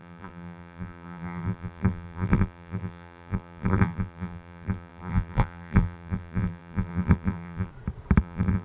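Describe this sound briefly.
Irregular clicks, knocks and rattles from a Raleigh Mustang Elite mountain bike being handled and moved.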